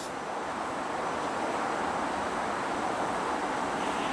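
Steady rolling rumble of an approaching SEPTA electric commuter train.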